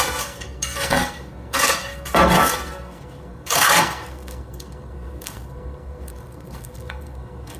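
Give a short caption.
Sheet-metal scoop scraping and clinking through coal ash and small clinker crusts in a steel ash tray, in three bursts with pauses between; the last burst is a quick run of rattling scrapes.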